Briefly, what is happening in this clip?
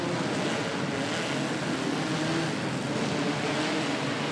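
Several demolition-derby compact cars' engines running and revving at once, loud and steady, with their pitches rising and falling and overlapping.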